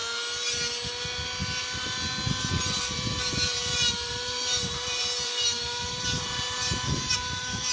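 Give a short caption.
Power tool motor running with a steady whine and a rough rattle underneath.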